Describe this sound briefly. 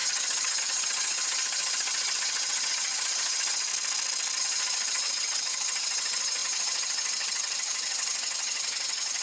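Model Muncaster steam table engine running at high speed on steam, a steady rasping rush of exhaust and motion.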